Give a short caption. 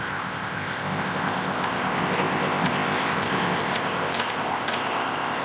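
Road traffic on a city street: a steady rush of passing cars.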